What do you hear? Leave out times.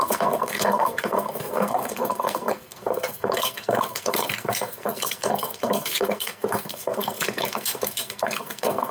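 Stone pestle ground round a stone mortar through boiled chana dal and jaggery: a continuous run of rapid scraping and clicking of stone on stone, with wet grinding through the paste.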